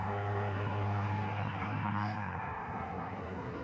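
Street traffic: a motor vehicle's low engine hum with tyre and road noise, the hum stopping about two and a half seconds in.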